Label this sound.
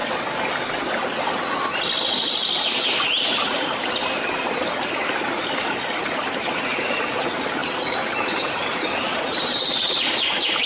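bird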